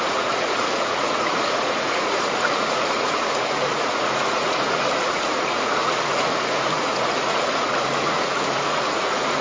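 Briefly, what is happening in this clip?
Shallow river running steadily over rounded stones and boulders, heard close to the water's surface.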